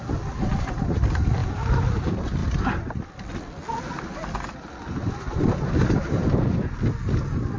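Wind buffeting the microphone over the rumble of a Sur-Ron electric dirt bike riding a dirt trail, rising and falling unevenly.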